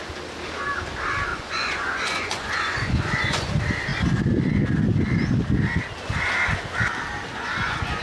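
Crows cawing over and over, short caws about two a second that keep going nearly the whole time. A low rumble swells under them around the middle.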